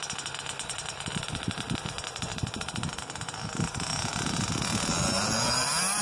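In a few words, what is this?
dirt bike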